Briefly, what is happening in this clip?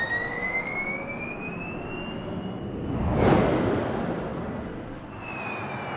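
Mahindra Racing Gen3 Formula E car's electric drivetrain whining and rising steadily in pitch as it accelerates away.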